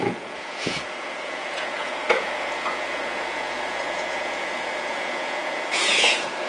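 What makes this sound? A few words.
servo motor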